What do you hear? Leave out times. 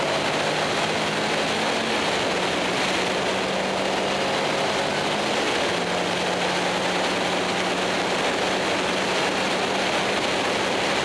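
Caterham Seven engine running hard on a race circuit under heavy wind and road noise.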